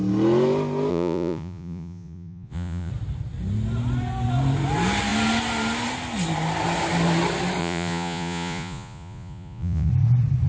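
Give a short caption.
Off-road 4x4 engines revving hard, their pitch climbing and falling again and again as the throttle is worked. The sound breaks off abruptly several times.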